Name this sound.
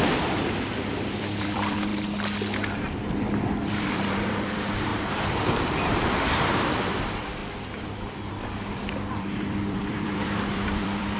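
waves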